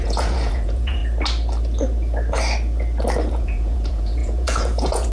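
Baby sipping from a straw cup, with faint, irregular wet mouth clicks and slurps a few times a second.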